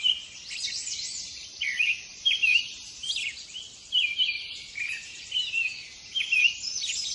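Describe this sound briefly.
Songbirds chirping and twittering without a break.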